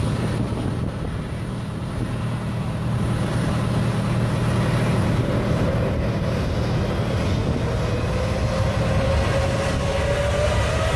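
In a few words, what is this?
jet engine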